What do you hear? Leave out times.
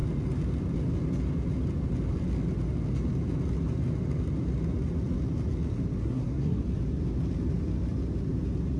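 Boeing 777-200LR's GE90 engines spooling up for takeoff, heard inside the cabin over the wing.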